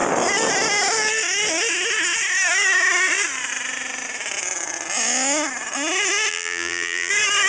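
HPI Savage XL's K5.9 big-block nitro engine revving up and down as the truck is driven, its pitch rising and falling with the throttle. Around the middle it drops to a quieter, lower, steady note for a second or so, then revs up again.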